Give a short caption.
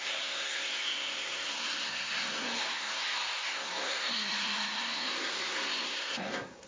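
Handheld angle grinder running against the steel tube frame and floor pan of a vintage Rupp DartKart, its pitch wavering as it loads up against the metal, grinding out rust pits and rough old welds.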